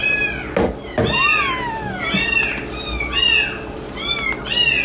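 Newborn kittens mewing, about two high, arching cries a second, some of them overlapping. Two sharp clicks come about half a second in.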